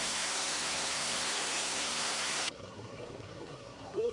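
Waterfall close to the microphone: a loud, even roar of falling water that cuts off suddenly about two and a half seconds in, giving way to a quieter rush of water with a short higher sound near the end.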